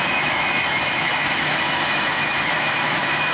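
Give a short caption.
A Boeing C-17 Globemaster III's four turbofan jet engines running at taxi power.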